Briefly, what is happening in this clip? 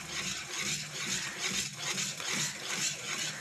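Metal balloon whisk beating flour into egg batter in a plastic bowl: a quick, even run of scraping, clicking strokes against the bowl.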